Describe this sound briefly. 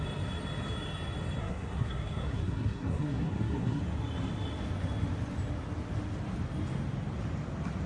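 Steady street traffic rumble.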